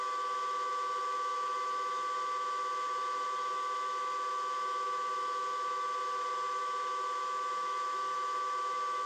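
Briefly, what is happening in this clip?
High-speed cooling fans running steadily, a loud whine of several steady tones around 1 kHz over an even rushing hiss.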